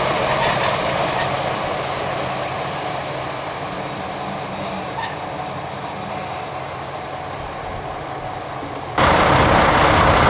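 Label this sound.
diesel train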